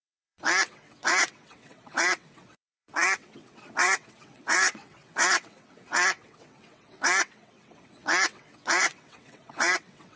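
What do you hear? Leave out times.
Domestic duck quacking repeatedly.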